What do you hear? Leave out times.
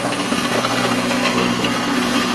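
Small milling machine running with an end mill cutting a flat face into a metal sphere: a steady machine hum under the noise of the cut.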